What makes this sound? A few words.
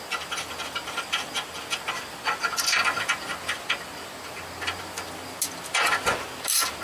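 ratchet wrench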